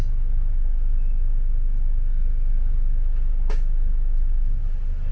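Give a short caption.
Double-decker bus heard from the upper deck: a steady low engine and road rumble.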